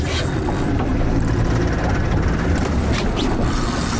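Boat's outboard motor running steadily.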